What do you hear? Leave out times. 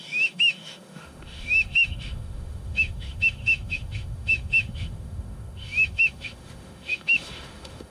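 Wigeon whistles.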